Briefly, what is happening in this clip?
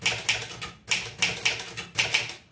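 Manual typing on an Olivetti Studio 46 portable typewriter: rapid typebar strikes against the platen, in long runs broken by short pauses between lines.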